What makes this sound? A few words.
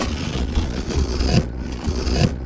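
masking tape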